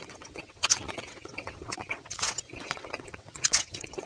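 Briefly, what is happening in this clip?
Close-miked chewing and crunching of flaky fried pastry and samosa, a string of irregular crisp crackles and wet mouth sounds.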